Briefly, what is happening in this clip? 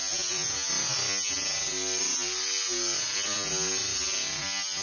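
6 kW IPG fiber laser cutting 1-inch carbon steel: a steady hiss of the cutting jet and sparks.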